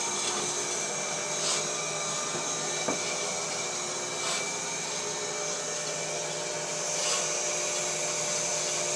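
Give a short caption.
Homemade steel bandsaw running without a cut.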